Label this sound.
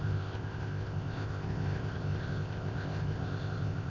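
motorcycle engine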